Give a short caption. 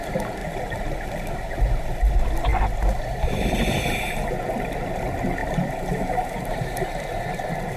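Scuba diver's regulator breathing heard underwater.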